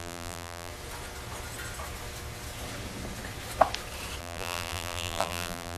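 Carving knife with a modified Mora blade whittling basswood: soft, quiet slicing cuts with two sharp clicks of the blade through the wood, the louder about three and a half seconds in and another about a second and a half later, over a low steady hum.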